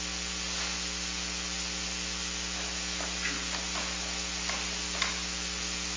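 Steady electrical mains hum in the audio system, with a few faint small knocks or rustles about halfway through.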